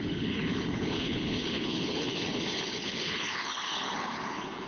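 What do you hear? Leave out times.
Giant-scale RC BAE Hawk jet's model turbine engine at high power on the takeoff run.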